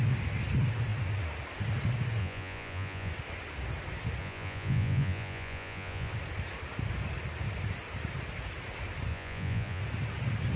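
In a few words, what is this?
cricket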